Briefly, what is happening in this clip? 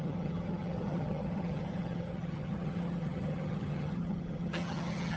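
Mercedes-AMG GT's twin-turbo V8 idling steadily while it warms up after a cold start, in a concrete parking garage.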